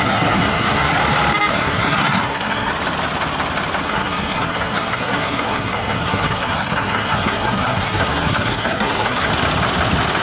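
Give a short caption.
Ford three-cylinder tractor engines running hard under load, pulling a loaded trolley through soft ploughed soil.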